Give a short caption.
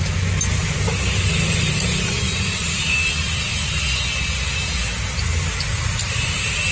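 Steady low rumble of workshop background noise, with a few faint light clicks of a hand tool working on the AC compressor mount.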